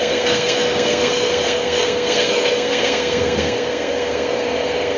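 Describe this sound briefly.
Climbing rope being pulled down hand over hand, rubbing and swishing as it runs, over a steady hum.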